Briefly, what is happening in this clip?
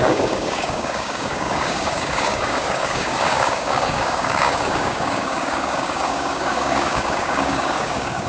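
A light helicopter hovering low over water, its rotor and turbine running steadily while it fills an underslung water bucket.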